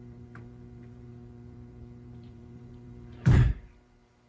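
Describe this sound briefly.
Steady electrical mains hum.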